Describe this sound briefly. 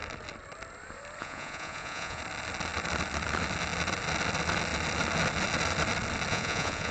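Wind rush and the electric motor and propeller of a Dynam Pitts RC plane in flight, heard from a camera on board.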